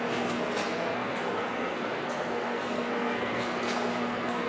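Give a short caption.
A steady low hum over an even background rush, with scattered faint clicks and ticks.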